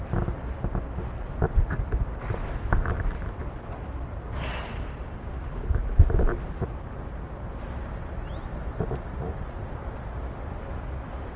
Hafen, Braunschweig, Deutschland - 2 Minuten Hafen/Kanal
Braunschweiger Hafen, Mittellandkanal, Projekt: TiG - Theater im Glashaus: "über Land und Mehr - Berichte von einer Expedition zu den Grenzen des Bekannten". TiG - Theater im Glashaus macht sich 2013 auf zu Expeditionen in die Stadt, um das Fremde im Bekannten und das Bekannte im Fremden zu entdecken. TiG, seit 2001 Theater der Lebenshilfe Braunschweig, ist eine Gruppe von Künstlerinnen und Künstlern mit unterschiedlichen Kompetenzen, die professionell erarbeitete Theaterstücke, Performances, Musik und Videofilme entwickelt.
Niedersachsen, Deutschland, 15 April, 16:00